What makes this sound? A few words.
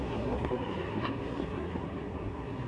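surf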